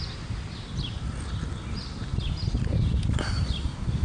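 A man sipping beer from a pint glass, with soft mouth and swallowing sounds and a few small clicks, the loudest about three and a half seconds in, over a low rumble.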